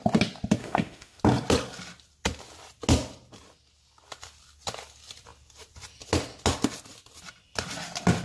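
Fluffy homemade slime being scraped out of a plastic bowl, then pulled, torn and squished by hand. It makes irregular sticky squelching and tearing sounds, with a few louder knocks.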